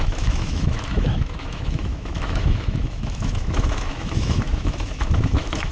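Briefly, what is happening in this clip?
Mountain bike ridden fast down a rough dirt trail: wind buffeting the action camera's microphone in a constant low rumble, with the bike rattling and knocking over roots and rocks.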